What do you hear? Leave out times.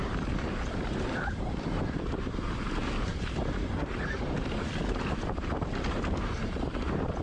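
Wind rushing over an action camera's microphone while a mountain bike rolls downhill over a rough dirt trail, with its tyres rumbling and frequent small knocks and rattles from the bike.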